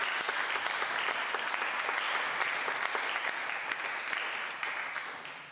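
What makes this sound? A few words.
applause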